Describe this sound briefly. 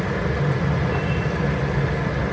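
Steady low rumble with a faint hiss from a gas stove on high flame and the mutton curry cooking in an open pressure cooker, its water freshly added.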